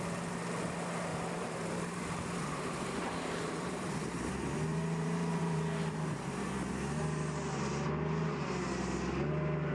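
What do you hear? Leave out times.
Large diesel forklift engine idling with a steady low hum.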